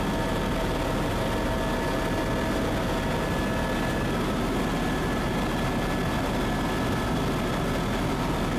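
Helicopter engine and rotor noise heard from inside the cabin in flight: a steady, dense rumble with a few unchanging high tones running over it.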